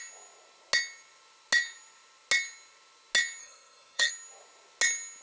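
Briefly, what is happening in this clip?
Hand hammer striking red-hot leaf-spring steel on an anvil, forging a shamshir blade.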